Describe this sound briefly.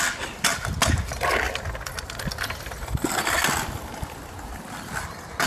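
Stunt scooter's urethane wheels rolling over a concrete driveway during a fakie slider, with about half a dozen sharp clacks as the deck and wheels knock and scrape against the ground.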